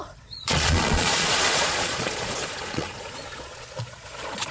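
A person jumping into deep water: one loud splash just under a second in, then water churning and sloshing as it settles.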